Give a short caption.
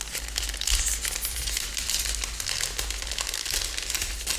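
Thin packaging wrap crinkling and rustling as it is pulled off a small camera mount by hand.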